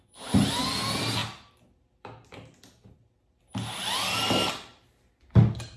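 Cordless drill/driver backing out the two screws of a fog light housing: two bursts of about a second each, the motor whine rising in pitch as each one spins up. A few short, sharp knocks follow near the end.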